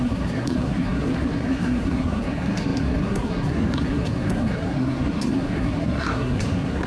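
Eating sounds: faint clicks of a metal spoon and short sips of soup broth, over a steady low hum.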